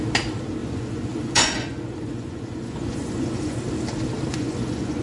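A metal utensil knocking against a cooking pot twice, the second knock the louder with a brief ring, over a steady low hum.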